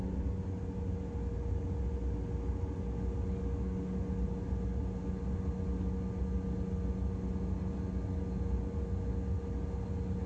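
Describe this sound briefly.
Cabin noise of a regional jet taxiing with its engines at idle: a steady low rumble with a few steady hums layered over it.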